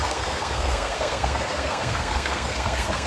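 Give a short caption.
Steady background hiss with a low rumble beneath it, wavering slightly in level.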